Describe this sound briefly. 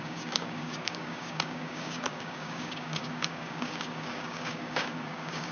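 Yu-Gi-Oh trading cards being handled and flipped through by hand: an irregular run of light, sharp card-on-card clicks and snaps, over a faint steady low hum.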